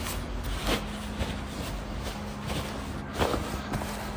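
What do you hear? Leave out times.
Soft rustling and brushing of padded fabric as hands smooth and tuck a quilted mattress liner into a Cybex Priam pram carrycot, in a few brief strokes.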